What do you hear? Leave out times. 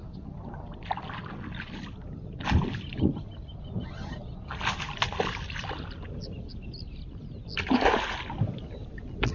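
Water splashing and sloshing in short irregular bursts.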